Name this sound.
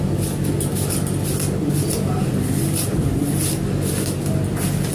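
hair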